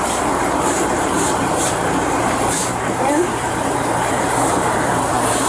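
Broom sweeping brick patio pavers in short, repeated strokes, roughly one or two a second, over a steady background hum picked up by a police body camera.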